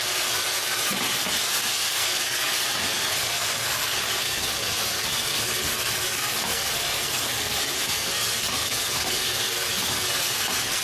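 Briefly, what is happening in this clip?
Minced pork and eggplant sizzling in a nonstick frying pan while being stirred and scraped with a silicone spatula, with scattered light knocks of the spatula against the pan.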